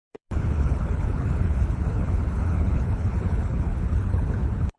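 Rushing wind buffeting the microphone from a moving car, a dense low rumble of air and road noise. It starts abruptly about half a second in and cuts off suddenly just before the end.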